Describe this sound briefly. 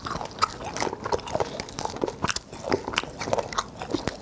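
Close-miked chewing and crunching of cooked black tiger prawns, mixed with the crackle of the prawn shells being cracked and peeled apart by hand: many quick, sharp crunches and clicks throughout.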